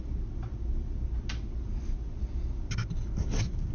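Light clicks and clatter of small metal trimmer clutch parts (drum, clutch and washer) being set down on a wooden workbench, a few times, over a steady low rumble of background noise.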